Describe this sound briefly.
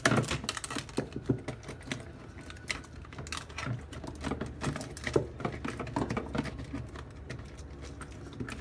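Irregular plastic clicks, taps and knocks of hands working the inner panel and fan cover of a refrigerator's freezer compartment.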